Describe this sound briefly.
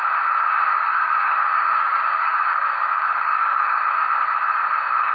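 Märklin H0 model of a DB class 218 diesel locomotive running slowly while shunting up to a coach: a steady, hissy hum.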